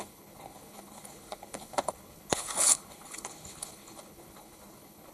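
Small cardboard toy boxes being handled by hand: scattered light taps and clicks, two sharper knocks about two and two and a half seconds in, then a brief scraping rustle as a box is slid and picked up.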